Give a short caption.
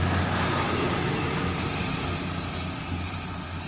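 Passenger train passing close by as it pulls away from the station.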